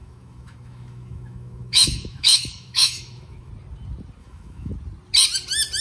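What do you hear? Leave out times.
Rainbow lorikeets screeching in repeated bursts of harsh, shrill calls.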